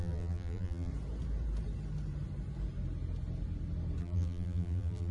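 1946 Morris 8 Series E's four-cylinder side-valve engine running with a steady low rumble, heard from inside the cabin as the car drives along.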